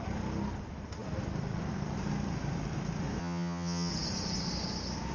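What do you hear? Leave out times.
Onboard sound of a racing go-kart at speed: a constant low rumble, with the motor's pitch rising and falling as it speeds up and slows through the corners.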